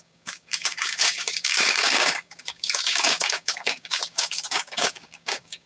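Crinkling and tearing of an Upper Deck Synergy hockey card pack's wrapper as it is opened and the cards are handled: a dense run of crackles, loudest about one and a half seconds in, trailing off near the end.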